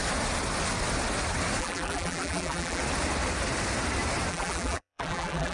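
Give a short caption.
Garden fountains splashing steadily, a continuous rushing of water.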